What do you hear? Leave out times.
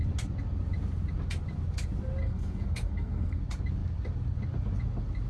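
Engine and road rumble heard inside a vehicle's cab while driving on a snow-covered road.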